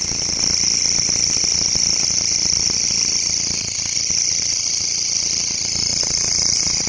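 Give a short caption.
Katydid (long-horned grasshopper) stridulating: a loud, continuous high-pitched buzz that holds steady with only slight swells.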